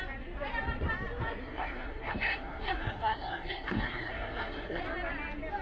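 A group of young children chattering and talking over one another, a jumble of many voices.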